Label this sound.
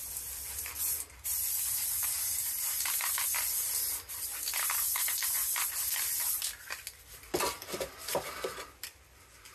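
spray paint can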